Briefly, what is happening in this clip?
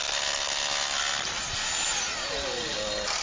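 Electric impact hammer used as a rock breaker, its chisel bit hammering into a block of hard frozen icy regolith.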